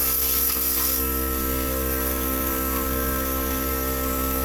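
Air hissing loudly, cutting off suddenly about a second in, over a steady motor hum that runs on unchanged.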